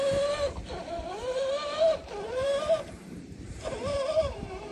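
1/10-scale RC crawler's electric motor whining in repeated throttle bursts as it drives through snow: about four times the pitch rises, holds, then drops away, ending on a lower steady whine.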